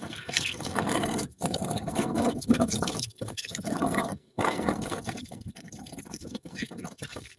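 Brush stippling and scrubbing liquid resin into fiberglass mat on a mold: a rapid, irregular dabbing and scratching, broken by a few brief pauses.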